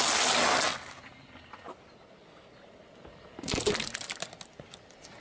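Car tyre crushing tortilla chips on asphalt: a loud crunching burst about a second long at the start, then a quieter stretch, then a second, shorter bout of crackling with sharp cracks near the middle.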